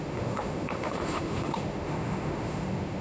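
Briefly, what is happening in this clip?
Hot Wheels toy-car packaging being handled.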